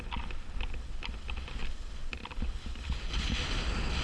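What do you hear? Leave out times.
Skis hissing and scraping through slushy spring snow in repeated turns, with wind rumbling on the microphone.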